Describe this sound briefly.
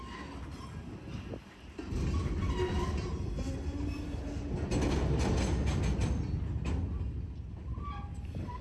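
Open hopper cars of a freight train rolling through a road grade crossing. A heavy rumble with wheels clacking over the crossing and rail joints and short high wheel squeals.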